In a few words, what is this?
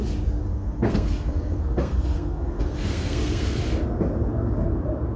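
high heels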